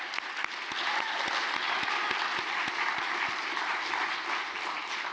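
Audience applauding: a few separate loud claps at first, building quickly into steady applause that begins to fade near the end.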